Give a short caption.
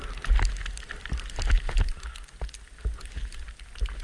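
Skis hissing and scraping over snow on a downhill run, with wind buffeting the microphone in a low rumble and scattered knocks.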